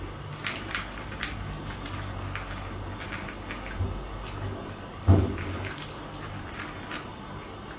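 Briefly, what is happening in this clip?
Yorkshire terrier puppy eating dry kibble from a bowl: scattered small crunches and clicks of kibble.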